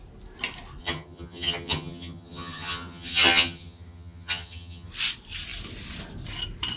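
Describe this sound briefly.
Metal clinking and clattering as a floor jack and tools are handled: scattered light knocks and clinks.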